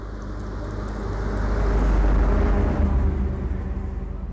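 A motor vehicle passing close by on the road: engine and tyre noise swell to a peak about halfway through and then fade away.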